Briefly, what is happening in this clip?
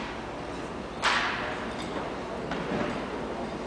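Three sharp slaps of a drill rifle being smacked into a cadet's hands during armed drill.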